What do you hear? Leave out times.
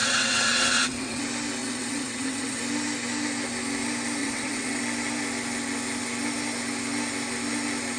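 Dremel rotary tool with a sanding drum running steadily, its hum joined by a loud gritty hiss as it grinds down a small metal cotter pin.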